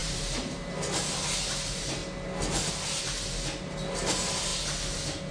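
Automatic doypack pouch-packing machine running: a steady mechanical hum with repeated hisses of air about every second or so as its pneumatic mechanisms cycle.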